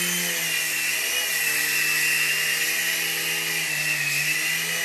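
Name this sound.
RC helicopter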